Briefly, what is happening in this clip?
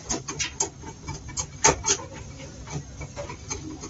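Irregular light clicks and ticks of a hand screwdriver turning the mounting screws of a plastic lampholder fixture into a ceiling electrical box, with a few sharper knocks.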